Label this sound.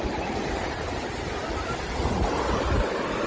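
ocean waves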